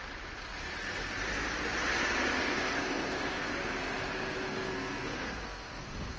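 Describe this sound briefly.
Caterpillar 416C backhoe loader's diesel engine revving up and easing off repeatedly under load as the machine maneuvers and works its loader bucket, swelling and dropping back several times.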